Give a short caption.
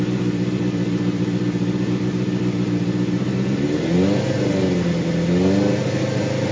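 Suzuki GSX-R inline-four engine idling steadily.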